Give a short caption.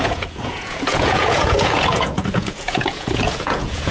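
Trash being rummaged through in a dumpster: plastic bags and packaging crinkling and rustling, with small knocks as items are shifted.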